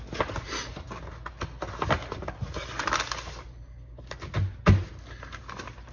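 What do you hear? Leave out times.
Paper and a cardboard shipping package rustling and scraping in irregular bursts as the package is handled and opened.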